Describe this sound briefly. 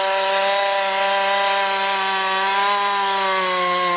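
Gasoline chainsaws cutting into large tree trunks.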